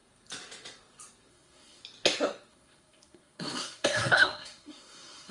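A woman gagging and coughing in several short fits while chewing dried mealworms, her gag reflex set off by them; the longest and loudest fit comes near four seconds in.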